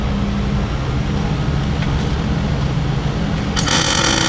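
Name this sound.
MIG welder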